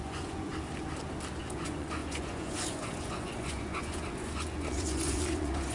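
Dog panting in quick breaths while heeling closely, over a steady low hum.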